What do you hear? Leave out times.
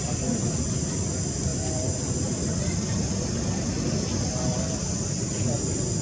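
Insects buzzing steadily in the trees, a continuous high-pitched chorus.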